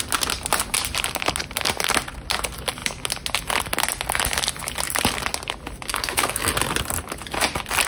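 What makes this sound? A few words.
snack wrappers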